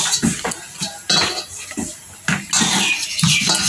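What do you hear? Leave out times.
Wooden rolling pin rolling dough on a round marble rolling board.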